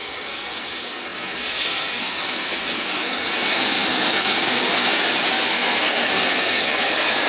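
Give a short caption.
Electric-hauled freight train of container wagons passing on steel rails.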